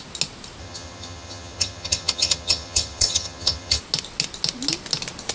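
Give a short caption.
Hammer striking a chisel to cut letters into a stone.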